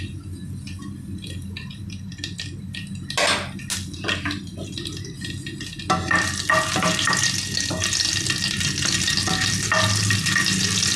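Cumin seeds and chopped green chillies frying in hot oil in a nonstick pan, the sizzle building from about halfway through. A wooden spatula knocks and scrapes against the pan.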